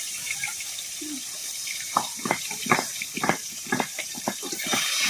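Fish frying in hot oil in a kadhai, a steady sizzle. From about one and a half to four and a half seconds in comes a quick run of sharp metal clinks from steel utensils, a spatula knocking against the bowl and pan.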